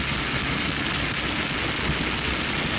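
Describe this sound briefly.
Steady rush of wind and road noise at track speed on a camera mounted outside a BMW 1M, with the car's engine running low underneath.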